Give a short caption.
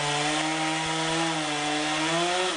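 Chainsaw revved up and back down to idle.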